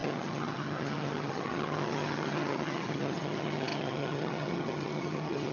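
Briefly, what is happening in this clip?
Steady outdoor background noise with a few faint clicks.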